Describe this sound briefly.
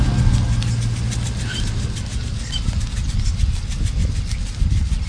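Whole small fish frying in oil in a pan, sizzling with a steady scatter of small pops and crackles.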